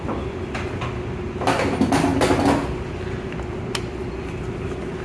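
Metal tool clinking and scraping against the loosened connecting-rod caps on a crankshaft, in a short flurry about two seconds in and then a single tick near four seconds.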